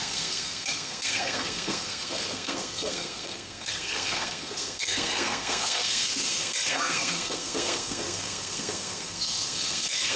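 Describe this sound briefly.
Metal spatula stirring soybean chunks and potato pieces in a pan of watery curry, with irregular scrapes and clinks against the pan. Under them runs a steady hiss from the hot cooking liquid.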